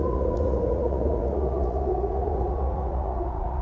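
Wolves howling: long, slowly falling notes overlapping one another, over a low steady drone.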